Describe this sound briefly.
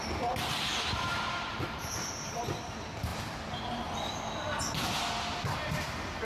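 Sharp slaps of a volleyball being struck and hitting the court at intervals, with players shouting and calling to each other, echoing in a large sports dome.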